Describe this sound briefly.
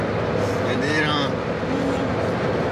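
Steady road and engine noise inside the cabin of a moving car, with a voice heard briefly now and then.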